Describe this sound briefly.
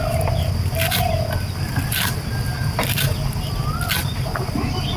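Fresh leafy greens being sliced by hand against a fixed curved boti blade.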